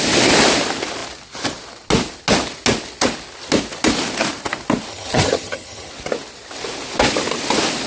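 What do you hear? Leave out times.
Bamboo being chopped with a blade: many sharp, irregular strikes, a few at a time with short pauses between, and a couple of longer rustling stretches.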